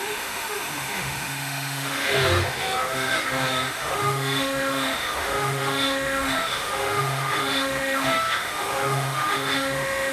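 CNC router's stepper motors whining as the machine moves, the pitch jumping between a few steady notes as the axes change direction and speed. A louder burst of noise comes just under two and a half seconds in.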